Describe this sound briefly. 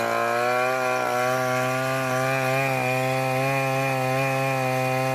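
Zenoah G240 small two-stroke engine running steadily at high speed, driving a brushless motor used as a generator under electrical load, with a governor holding its speed.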